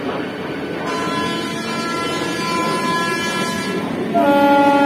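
Electric multiple unit train running on the rails, with train horns sounding over it: one long blast starting about a second in and lasting about three seconds, then a louder, lower-pitched blast near the end lasting about a second.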